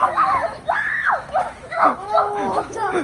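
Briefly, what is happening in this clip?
Children shrieking and shouting excitedly while playing, a string of short, high-pitched cries that rise and fall.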